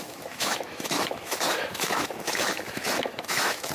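Footsteps on a snow-covered dirt track, about two steps a second.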